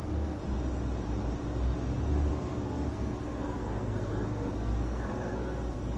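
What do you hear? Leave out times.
Low, steady background rumble with no speech, its level wavering slightly.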